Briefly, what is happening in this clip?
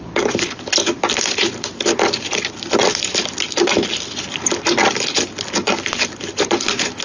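Slime being pressed, torn and kneaded by hand, giving dense, irregular crisp crackling and popping.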